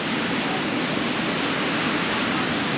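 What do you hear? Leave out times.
Surf breaking and washing up a sandy beach: a steady rushing noise with some wind.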